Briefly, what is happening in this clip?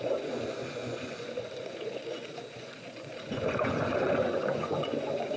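Scuba diver's regulator breathing recorded underwater.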